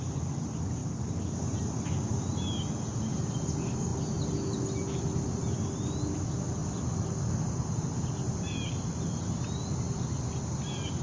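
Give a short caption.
Summer park soundscape: a steady, high-pitched drone of insects, with short bird chirps scattered through it and a low steady rumble underneath.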